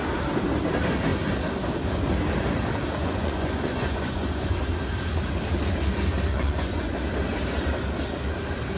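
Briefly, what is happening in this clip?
Freight cars of a long freight train (tank cars, a gondola and covered hoppers) rolling past close by: a steady, loud noise of steel wheels on the rails, with sharp clicks now and then as the wheels pass over the rail joints.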